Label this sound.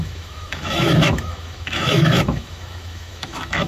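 file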